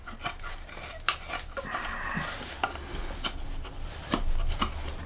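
Sloyd knife carving the end of an oak axe handle: irregular clicks and short scraping cuts of the blade on the hard wood, with longer scrapes about one and a half seconds in and near the end. The wood is being pared down to fit the eye of the axe head.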